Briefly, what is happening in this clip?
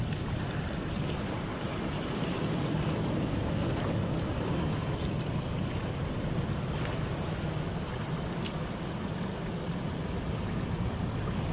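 Surf surging and washing over shoreline rocks in a steady rush, with wind noise on the microphone.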